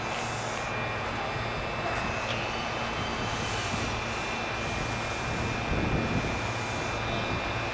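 Steady rumble and hum of a Nagoya Railway (Meitetsu) train at the station, with a thin steady high tone and short bursts of high hiss coming and going. A brief louder rumble rises about six seconds in.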